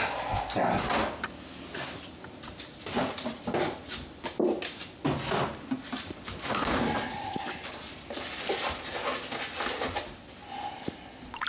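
Refrigerator being opened and a milk carton taken out: a string of irregular knocks, clicks and rattles from the door and its contents, thinning out in the last couple of seconds.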